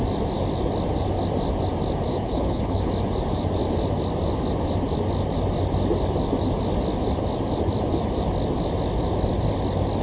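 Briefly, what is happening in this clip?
Insects singing steadily in a high, fast-pulsing trill, over a steady low rumble.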